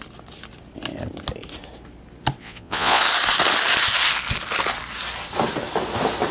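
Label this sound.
foil wrapper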